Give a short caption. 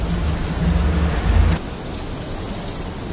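Night insects chirping.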